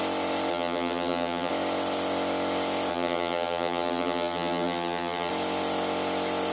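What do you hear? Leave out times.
Spray gun hissing as it sprays melamine wood polish, fed by an air compressor running steadily with a constant motor hum.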